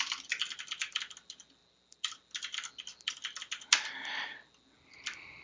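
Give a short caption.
Typing on a computer keyboard.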